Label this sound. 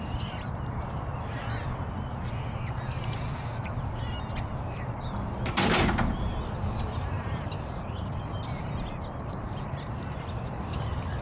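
door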